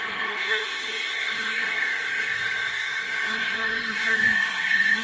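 Radio-controlled model helicopter flying, its motor and rotor making a steady high whine.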